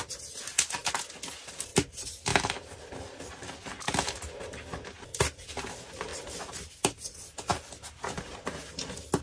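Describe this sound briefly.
Dyed gym chalk blocks crushed and crumbled by hand: irregular sharp crunches and snaps as the blocks break, over a grainy crumbling of powder and small pieces.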